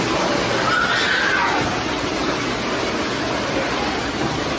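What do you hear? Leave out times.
Water running and splashing through the channels of a children's water play table.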